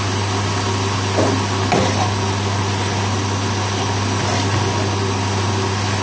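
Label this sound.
spoon and pan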